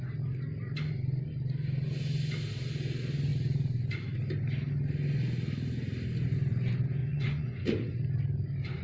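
A motor running steadily with a low hum, with a scraping hiss from about one and a half to six and a half seconds in and a few light clicks.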